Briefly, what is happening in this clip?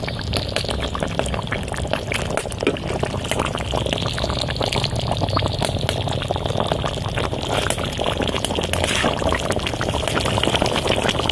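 Chicken in coconut milk curry simmering in a metal wok.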